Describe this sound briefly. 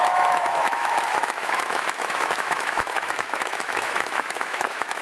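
Audience applauding in a large hall, a dense steady clapping.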